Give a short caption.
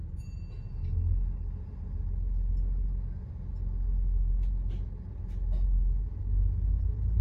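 Diesel engine of an Alstom LINT railcar, heard from inside the passenger compartment as the train gathers speed.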